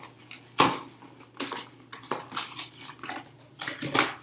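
Scissors cutting through the thin cardboard of a cereal box: a string of crisp snips and crackles of the card, loudest about a second in and again near the end.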